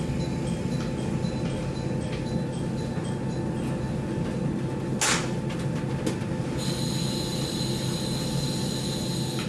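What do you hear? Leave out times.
KiHa 40 diesel railcar running, heard from inside the car: a steady rumble of engine and wheels.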